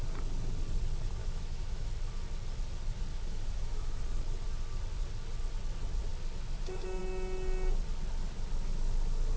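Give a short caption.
Steady low rumble of a car's engine and tyres heard from inside the cabin while driving through city traffic.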